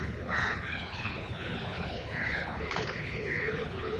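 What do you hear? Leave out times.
Crows cawing, several short harsh calls in a loose series.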